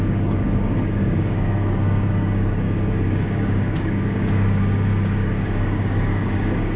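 Massey Ferguson 6480's six-cylinder diesel engine running steadily while the tractor drives across the field, heard from inside the cab as a constant low drone.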